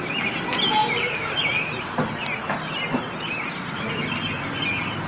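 Songbirds chirping: a busy run of quick, twittering calls over steady outdoor background noise, with a few short clicks about halfway through.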